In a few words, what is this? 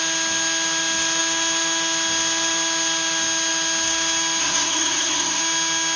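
electric motor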